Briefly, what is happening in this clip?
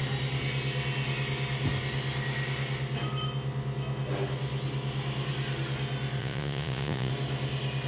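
Steady low machine hum.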